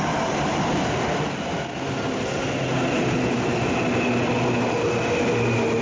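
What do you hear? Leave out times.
Electric train on the Seibu Ikebukuro Line running past at close range.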